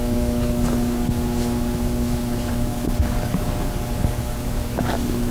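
Steady electrical hum at a fixed pitch with several overtones, over a low handling rumble, with a few faint knocks.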